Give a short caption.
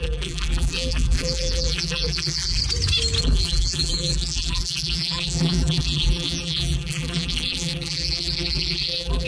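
Small finches chirping.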